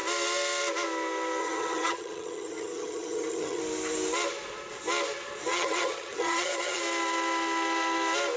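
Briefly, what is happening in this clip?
Dollywood Express narrow-gauge steam locomotive's whistle blown long and loud, a chord of several notes held for most of the time and broken off briefly a few times, over a hiss of steam.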